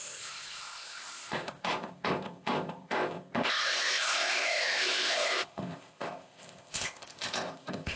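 Power tools stripping paint and rust from a car's steel body panels in quick cuts: a steady motor whine, then a run of sharp grinding bursts, then an angle grinder grinding steadily for about two seconds. In the last few seconds come uneven scraping strokes.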